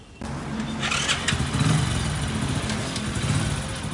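Hero Splendor motorcycle's small single-cylinder engine running. It comes in suddenly about half a second in and rises briefly in level about two seconds in.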